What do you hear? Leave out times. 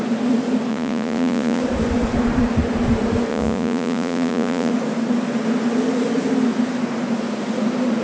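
A steady low droning hum over a hiss, holding two tones.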